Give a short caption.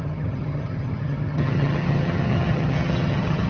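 Diesel locomotive horn on the lead BNSF ES44C4 sounding two blasts.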